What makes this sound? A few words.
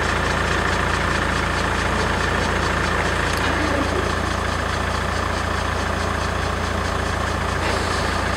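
hum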